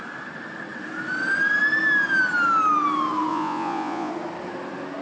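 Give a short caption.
Fire truck siren wailing.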